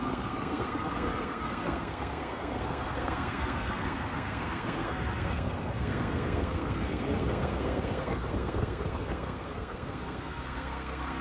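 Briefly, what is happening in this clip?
Motorcycle riding on the road, with a vehicle horn honking.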